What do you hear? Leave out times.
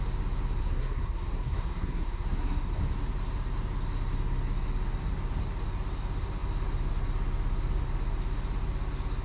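A boat's engine running with a steady low drone under a constant hiss.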